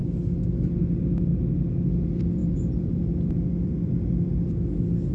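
Steady cabin noise of an airliner on its descent to land, heard from inside the cabin: the even rumble of the jet engines and airflow with a constant low hum, and a couple of faint clicks.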